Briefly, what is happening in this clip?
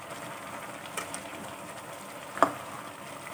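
Chicken and onions sizzling in oil in an aluminium pot while being stirred with a spatula, the steady sizzle broken by several sharp knocks of the spatula against the pot.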